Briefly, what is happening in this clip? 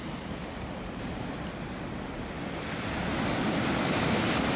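Sea surf washing onto a beach.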